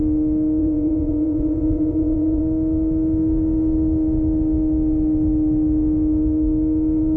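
Kawasaki ZX-25R's 250 cc inline-four engine, fitted with a DX Generation Pro Race aftermarket exhaust, running at steady high revs while riding. The note holds one pitch throughout, over a low rumble of wind and road noise.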